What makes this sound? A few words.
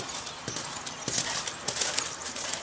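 horse hooves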